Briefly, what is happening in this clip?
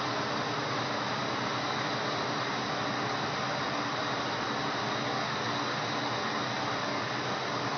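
Steady machinery hum and rushing noise with a few constant tones running through it, unchanging throughout.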